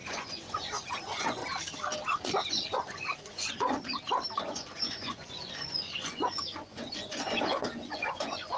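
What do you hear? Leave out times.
Caged laying quail giving short, soft clucking and chirping calls, mixed with many small clicks and taps.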